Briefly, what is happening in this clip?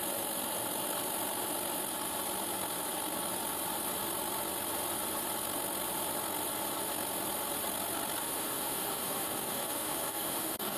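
Milling machine spindle running steadily while a small end mill cuts a shallow pocket in aluminium plate.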